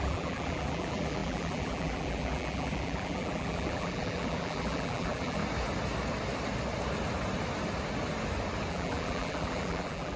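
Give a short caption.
Fast river water rushing over a low weir and churning through rapids, a steady, even rush of whitewater.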